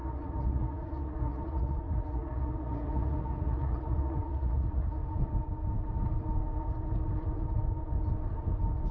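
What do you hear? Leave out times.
Wind rushing over the microphone of a moving bike.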